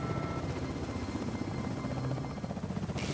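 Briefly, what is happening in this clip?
Mi-24 helicopter flying, its rotor chopping rapidly and evenly.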